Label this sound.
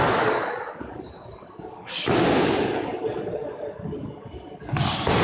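kick pad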